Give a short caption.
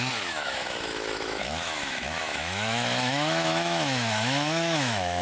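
1987 Husqvarna 50 Special two-stroke chainsaw cutting through logs, running at high revs under load. Its engine pitch drops and climbs back several times, holding steady through the longer cuts.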